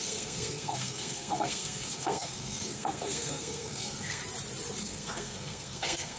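Sliced onions and green chillies sizzling in a nonstick frying pan while a spatula stirs them, with several short scrapes of the spatula against the pan, most of them in the first half.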